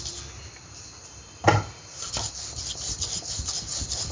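Wooden rolling pin rolling out stiff wheat-flour dough on a wooden board: soft rubbing and scraping strokes, with one short knock about one and a half seconds in.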